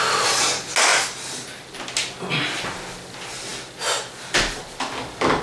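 One sharp knock about half a second in, then a few softer knocks and low thuds of footsteps as a person walks across a room to a doorway pull-up bar.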